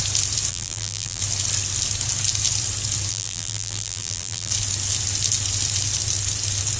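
Pressurised water jetting out of a small leak in a PVC water pipe, a steady hiss, with a steady low hum beneath it.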